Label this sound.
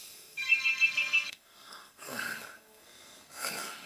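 telephone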